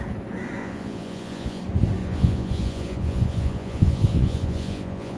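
Chalkboard duster rubbing back and forth across a chalkboard, wiping off chalk writing in uneven strokes, with a few dull knocks of the duster against the board.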